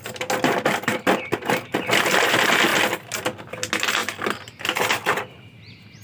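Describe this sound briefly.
Clear plastic blister packaging crinkling and crackling as an action figure is worked out of it.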